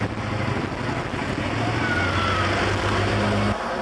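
A loud, steady low engine rumble that cuts off suddenly near the end.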